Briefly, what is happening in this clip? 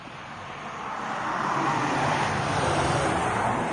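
A car or truck driving past on the road.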